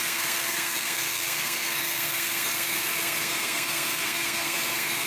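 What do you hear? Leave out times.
Dremel 3000 rotary tool running with a sanding drum, a steady whine over the hiss of the drum rubbing against tupelo wood as it rough-shapes a carved bird's head and beak.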